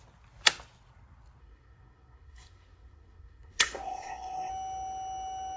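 A sharp click, then about three seconds later another click followed by a steady whine for about two seconds that cuts off abruptly. These are the BMW G310 GS's ignition being switched off and back on, and its electric fuel pump priming at switch-on.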